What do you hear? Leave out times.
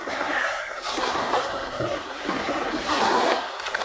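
River water splashing and lapping at the water's edge, a rushing noise that swells and fades.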